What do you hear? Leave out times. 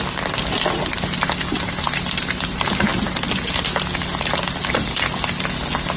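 Pork skin pellets deep-frying in hot oil, a dense, steady crackle and sizzle as they puff up into rinds.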